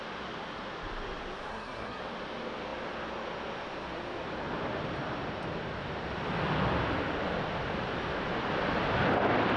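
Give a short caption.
Boeing 787-9 airliner landing on a wet runway.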